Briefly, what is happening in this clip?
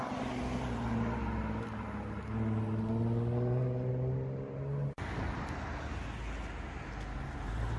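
Sports cars accelerating hard one after another in short clips, each engine revving up with its pitch climbing.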